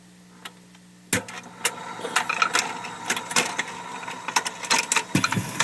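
Shellac 78 rpm record's lead-in groove: a faint low hum, then a sharp loud click a little under one and a half seconds in as the needle meets the record, followed by crackle and scattered pops of surface noise.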